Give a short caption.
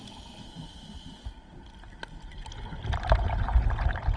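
Scuba diver breathing through a regulator underwater.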